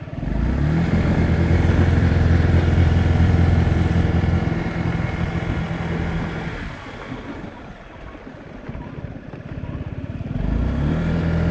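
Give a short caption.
Honda Giorno AF77's 50cc water-cooled four-stroke single-cylinder scooter engine running at low speed.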